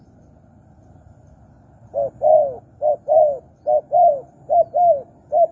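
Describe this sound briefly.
Spotted dove cooing.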